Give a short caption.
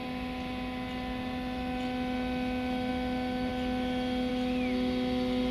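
Class 232 'Ludmilla' diesel locomotive standing with a steady hum in several tones, slowly growing louder.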